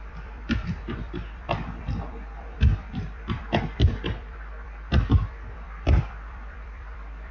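Typing on a computer keyboard: irregular key clicks, some in quick runs, stopping a little after five and a half seconds in.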